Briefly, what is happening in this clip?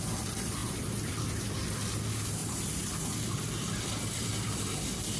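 A few short strokes of a plastic fish scaler scraping a whole salmon.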